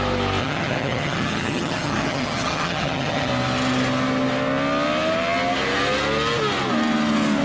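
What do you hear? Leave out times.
Several classic racing motorcycles riding up a hill-climb course, their engines revving up and dropping back again and again with gear changes, over a steady low hum.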